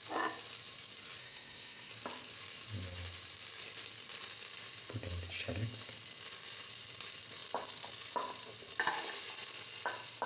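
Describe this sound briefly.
Onion, garlic and ginger sizzling in hot oil in a stainless steel pan, with scattered clicks and scrapes of a spatula stirring against the metal.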